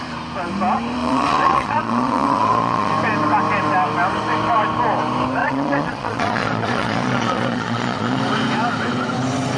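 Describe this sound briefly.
Several banger racing cars' engines running together, their pitch rising and falling again and again as the drivers accelerate and lift off around the track.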